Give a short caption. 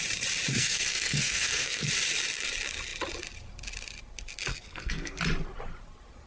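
Flux sizzling under a soldering iron tip as solder is melted onto a box hinge.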